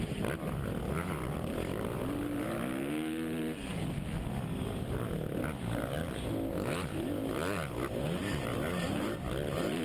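The rider's own 250cc Honda motocross bike engine, loud and close, revving up and falling back over and over under hard throttle, with a sharp drop in revs about three and a half seconds in.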